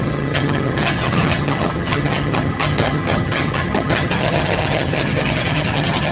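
Pencil scratching across a sketchbook page in short sketching strokes, the strokes coming quicker and closer together in the second half.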